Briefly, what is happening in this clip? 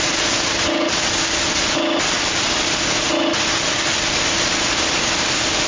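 HVLP gravity-feed spray gun hissing with compressed air as it sprays thinned enamel paint.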